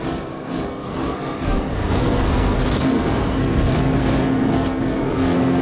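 Car driving along a road: steady engine and tyre noise, with a short drop in level right at the start.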